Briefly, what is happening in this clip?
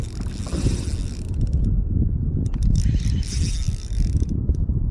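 Spinning reel being cranked to work a jig.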